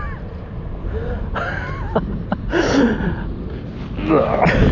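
A man's short gasps, grunts and breathy exhales as he strains to haul a heavy catch out of the water on a rope, with a couple of small clicks between them.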